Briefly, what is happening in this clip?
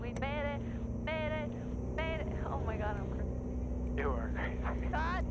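Kitfox light aircraft's propeller engine running steadily under voices, heard from the open cockpit as the plane sits on the runway.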